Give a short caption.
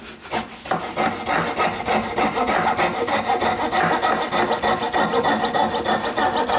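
Coping saw cutting through wood in rapid back-and-forth strokes, the thin blade ringing as it rasps.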